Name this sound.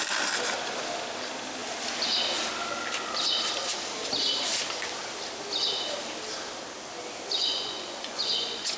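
plastic funnel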